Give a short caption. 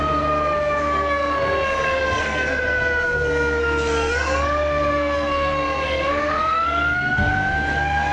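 Fire truck siren wailing: it holds a steady note.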